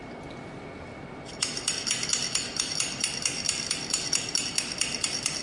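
Metal stirrer worked up and down inside a stainless-steel coffee-cup calorimeter, clinking against the cup and lid about four times a second with a bright ring, starting about one and a half seconds in; the solution is being stirred while its temperature is brought up to its maximum.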